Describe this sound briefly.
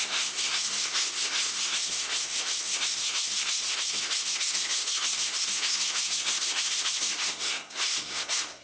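A hand sanding block is rubbed back and forth in quick, even strokes over FeatherFill G2 polyester primer on a car body panel: a steady scraping.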